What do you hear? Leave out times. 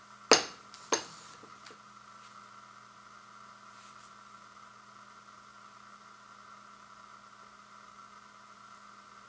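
A steady low hum.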